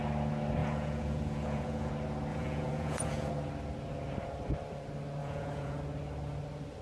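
A golf club striking the ball off the fairway turf, a single sharp click about three seconds in, over a steady low hum.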